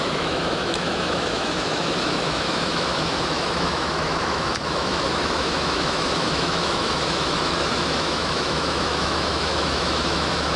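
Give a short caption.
Small waterfall pouring over stacked rocks into a pond.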